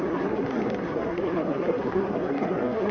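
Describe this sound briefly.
Steady road and engine noise of a car cruising, heard from inside the cabin, with a few faint ticks.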